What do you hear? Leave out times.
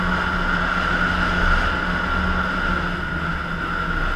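Snowmobile engine running at speed with a steady high whine over its drone.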